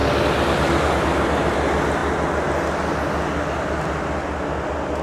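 Steady rushing noise, like wind on the microphone during an outdoor bike ride, easing slightly toward the end.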